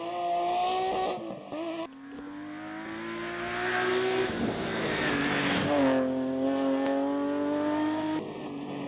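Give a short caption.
Hillclimb competition cars' engines revving hard as they accelerate uphill, the pitch climbing and dropping back with each gear change. It comes as several short runs with abrupt changes between them.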